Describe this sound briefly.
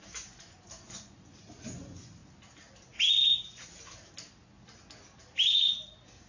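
Female Belgian (domestic) canary calling to be mated.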